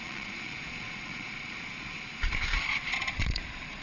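Knocks and bumps on a kart-mounted camera as it is handled: two sharp thumps about halfway through and one more near the end, over a steady faint hiss.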